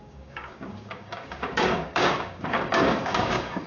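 Stacked dinner plates knocking and clinking together as they are shifted and a plate is pulled out of a cupboard stack. The knocks are sparse at first and come in a quick run over the last two seconds or so.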